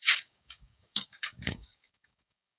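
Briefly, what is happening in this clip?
A few faint, brief rustles and crinkles of perforated paper strips being handled and wrapped around a bow-maker template.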